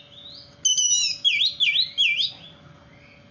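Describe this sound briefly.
Oriental magpie-robin (kacer) singing.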